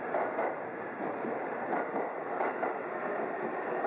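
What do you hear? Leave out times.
E531 series electric train running past close along the platform, its wheels clattering over the rail joints.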